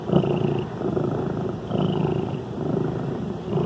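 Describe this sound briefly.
Domestic cat purring while being stroked.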